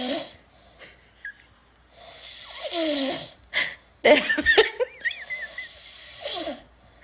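A man snoring loudly through an open mouth, one long snore every two to three seconds, with a louder, rattling burst about four seconds in.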